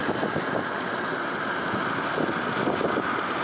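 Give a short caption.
Steady road and engine noise of a car driving along, heard from inside the cabin.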